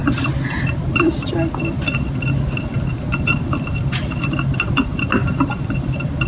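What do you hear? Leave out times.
A coffee stirrer stirring salt into water in a small jar, its faint irregular clicks and taps against the jar's sides as the salt dissolves.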